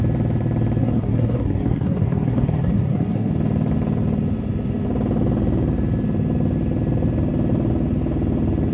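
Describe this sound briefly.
Helicopter engine and rotor noise heard from inside the cabin in flight: an even, unbroken drone with steady tones.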